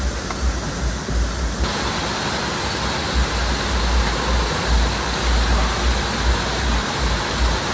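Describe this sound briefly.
Steady outdoor ambient noise: an even hiss over an unsteady low rumble.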